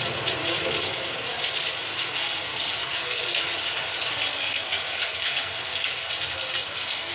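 Field recording of a thunderstorm by a lake, played back over loudspeakers: rain pouring in a steady hiss dotted with the patter of drops.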